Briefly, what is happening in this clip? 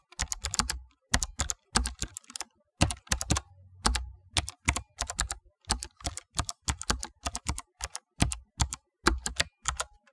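Typing on a computer keyboard.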